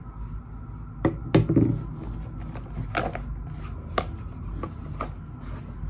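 Hands handling boxed products and packaging: a short cluster of knocks and taps about a second in, then scattered single clicks over the next few seconds, over a faint steady room hum.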